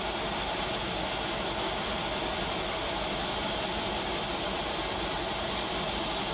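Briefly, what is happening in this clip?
Chinese clone of an Eberspächer/Webasto diesel air heater running on high: steady fan noise from its blower and burner, unchanging.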